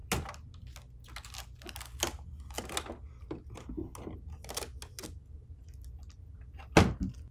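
Blue packing tape being peeled off a printer's plastic casing and crumpled in the hands: a string of short crackles and clicks, with one sharper knock about six and a half seconds in.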